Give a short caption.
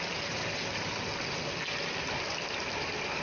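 Onions and tomatoes frying in oil in a pot, a soft steady sizzle.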